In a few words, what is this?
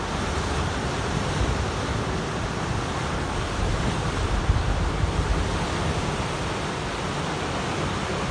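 river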